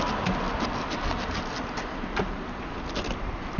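A knife slicing the rind off a ripe pineapple, making short crisp cuts with a sharper knock near the end, over the fading hum of a passing car.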